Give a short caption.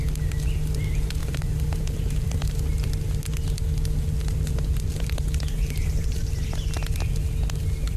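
Burning solid fuel crackling under a foil-covered pan, with irregular sharp pops and snaps as the last flames die down, over a steady low rumble.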